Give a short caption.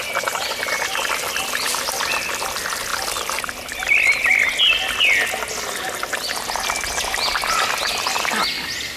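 Birds chirping in three short bursts.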